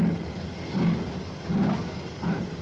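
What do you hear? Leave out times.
Railway carriage running along the track.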